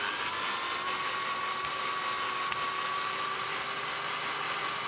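Power drill running slowly, backing a stripped screw out of a wooden board with duct tape pressed over the screw head to give the bit grip. A steady motor whine that rises slightly in pitch over the first second.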